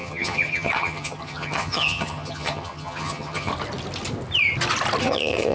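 Food preparation in metal bowls: sharp clicks of duck eggs being tapped and cracked against a steel bowl, and water splashing as raw chicken drumsticks are rinsed by hand, loudest about four and a half seconds in. Short falling bird chirps sound several times in the background.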